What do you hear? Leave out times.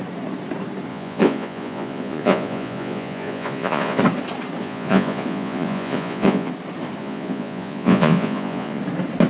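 Aerial fireworks shells bursting.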